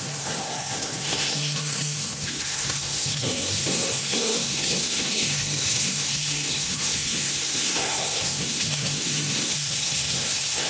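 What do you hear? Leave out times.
Pork neck steaks sizzling as they fry on a hot ridged grill pan: a steady, crackling hiss.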